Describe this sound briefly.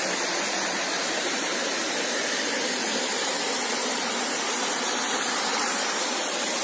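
Small waterfall and cascading mountain creek rushing and splashing over rock slabs, a loud, steady sound of falling water.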